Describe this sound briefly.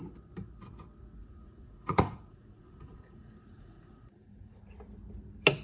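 Small metal watch parts and tools clicking and clinking as they are handled and set down on a watchmaker's bench.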